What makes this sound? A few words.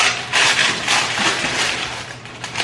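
paper packaging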